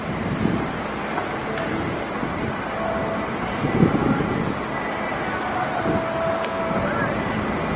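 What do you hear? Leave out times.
Outdoor practice-field ambience: a steady background hum with short, distant shouted voices now and then.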